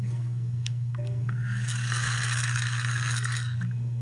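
Wind-up toy truck's spring motor whirring for about two seconds, starting about one and a half seconds in, over a steady low hum.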